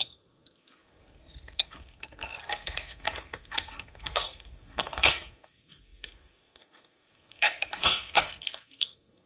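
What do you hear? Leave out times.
Scattered small clicks and light taps of fine wire, a glass bead and small metal tubes being handled against a metal wind-chime piece while it is threaded by hand.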